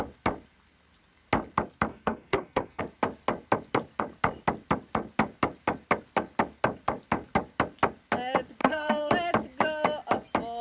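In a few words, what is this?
frame drum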